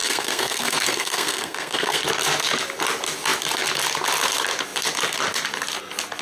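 Plastic packaging crinkling and rustling as it is handled: the motherboard's silver anti-static bag and its box, a dense run of small crackles and clicks.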